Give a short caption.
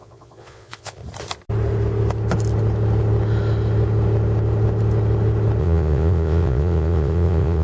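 A vehicle engine running steadily at idle, heard from inside the cab with an even low hum.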